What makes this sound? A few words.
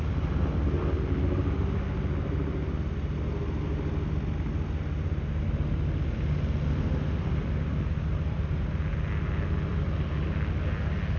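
gyroplane engine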